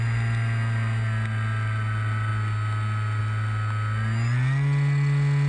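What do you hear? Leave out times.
RC electric glider in flight, heard from its onboard camera.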